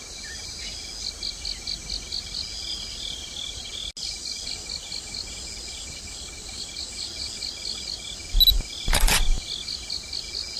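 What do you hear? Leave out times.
Crickets chirping in a steady, rapidly pulsing night chorus.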